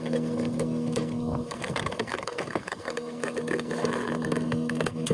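Unboxing of a foam dart blaster: its packaging and parts being handled, giving an irregular run of small clicks, taps and rustles over a steady low hum.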